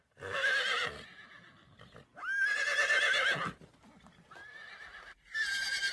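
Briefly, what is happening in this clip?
Horse whinnying several times: four loud whinnies with a quavering, wavering pitch, and a quieter one shortly before the last.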